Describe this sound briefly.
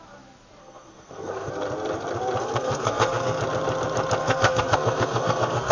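Pfaff Hobby-series sewing machine stitching through several layers of denim. After a couple of light clicks.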